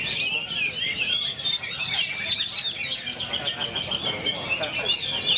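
Several caged oriental magpie-robins (kacer) singing at once in a dense chorus of overlapping, rapidly changing whistled phrases, with a fast run of repeated short notes near the middle.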